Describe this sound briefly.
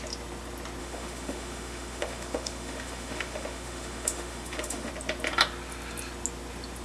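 Plastic hummingbird feeder being handled and taken apart: scattered small clicks and taps of plastic.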